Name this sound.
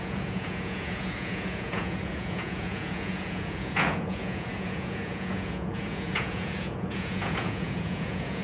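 spray gun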